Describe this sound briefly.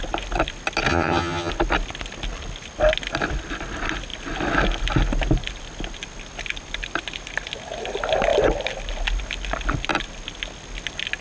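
Underwater sound of a crab picking at fish bait on a camera rig: irregular clicks and knocks against the rig, with low surges of sea swell.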